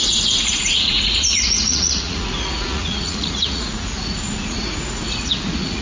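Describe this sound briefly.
Songbirds singing faintly.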